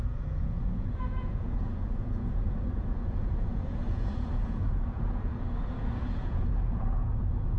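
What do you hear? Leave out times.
Road vehicle driving through city traffic: a steady engine and road rumble.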